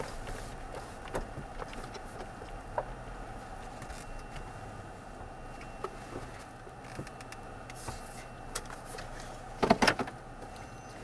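Pickup truck crawling slowly over a dirt track, heard from inside the cab: steady low engine and road noise with scattered knocks and clicks. About ten seconds in, a cluster of loud knocks and scrapes as overhanging pine branches brush the truck.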